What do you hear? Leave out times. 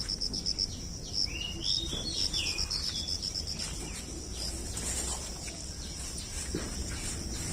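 Insects shrilling in a steady high drone with a fast pulsing, while a bird gives short rising-and-falling whistled calls a few times.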